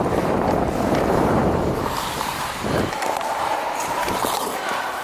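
Ice hockey skating heard on a player-worn camera: a dense rush of wind on the microphone and skates on ice for about three seconds, then quieter, with several sharp clacks of sticks and puck on the ice.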